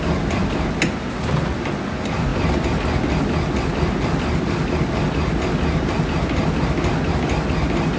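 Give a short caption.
Light, rapid ticking from a DeMarini Zoa composite bat being rolled back and forth through the rollers of a hand-operated bat-rolling machine during a heat-roll break-in.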